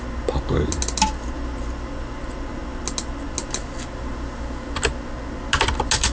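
Scattered clicks of a computer mouse and keyboard keys: a couple about a second in, a few single ones after, and a quicker, louder run of key presses near the end, over a faint steady hum.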